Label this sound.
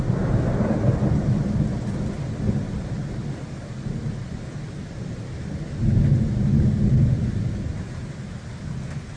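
thunder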